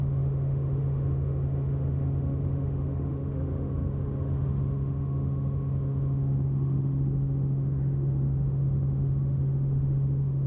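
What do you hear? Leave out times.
Helicopter engine and rotor heard from inside the cabin: a loud, steady low hum that holds unchanged through lift-off and the climb.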